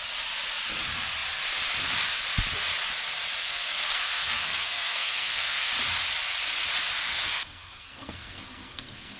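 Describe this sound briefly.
Food sizzling as it fries in a pan and is stirred.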